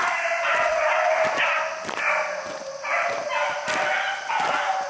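A pack of beagles baying together in a string of overlapping half-second cries, the sound of hounds running a rabbit.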